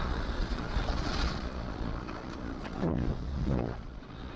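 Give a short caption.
Wind rushing over the camera microphone and tyres crunching on loose gravel as a mountain bike descends a rough forest track at speed, with the rattle and knock of the bike over stones.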